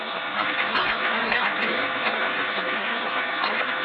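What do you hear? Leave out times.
Firecrackers going off in a rapid, irregular string of bangs, with whistling fireworks that fall in pitch again and again.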